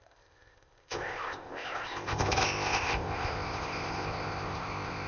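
John Deere 9610 Maximizer combine's 8.1-litre PowerTech six-cylinder diesel starting: it cranks and catches about half a second in, runs up loud for a couple of seconds, then settles into steady idling.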